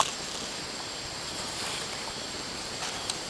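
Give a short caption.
Night insects chirping in a faint, even pulse over a steady high hum.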